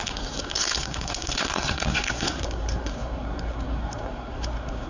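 Foil wrapper of a trading card pack being torn and peeled open, crinkling in several sharp bursts over the first two and a half seconds, then only faint rustles as the cards are handled.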